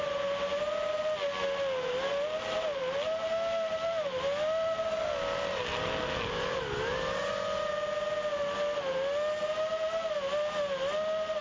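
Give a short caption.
FPV racing quadcopter's brushless motors and propellers whining continuously, the pitch dipping and rising again and again as the throttle changes.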